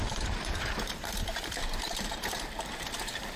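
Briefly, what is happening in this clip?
Mountain bike riding a dirt trail: tyres running over rough ground with constant clicking and rattling from the bike, under a steady low rumble.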